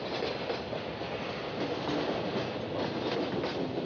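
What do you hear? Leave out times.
Slow freight train behind Union Pacific Big Boy 4003 rolling through a rail yard: wheels clattering and clanking unevenly over rail joints and switches.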